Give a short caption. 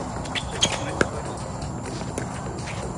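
Pickleball rally.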